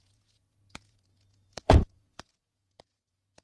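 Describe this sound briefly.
A car door clicks open and is shut with a single thump.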